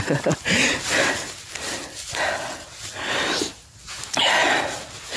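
A person breathing heavily close to the microphone: three long, noisy breaths, about a second and a half apart.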